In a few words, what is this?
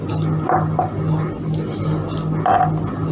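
chopping board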